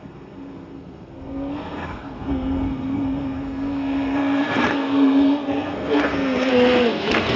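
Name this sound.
rally car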